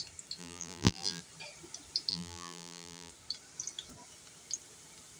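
Hot oil crackling and popping in small scattered ticks as cumin seeds go into lightly browned onions in a steel pot, with one sharp click about a second in.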